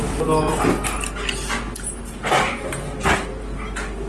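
A few sharp clacks of tableware, one of them chopsticks being laid down on a plate, over low chatter in a small restaurant. The loudest clack comes about halfway through.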